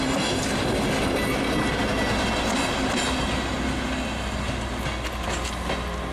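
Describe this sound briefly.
A DR1AM diesel multiple unit passenger train rolling past close by, its wheels clacking over the rail joints over a steady rumble and low hum.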